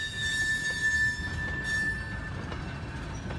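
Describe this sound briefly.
Train of freight cars rolling slowly past close by: a steady low rumble of wheels on rail.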